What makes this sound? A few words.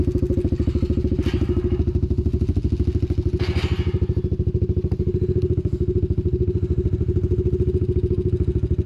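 ATV engine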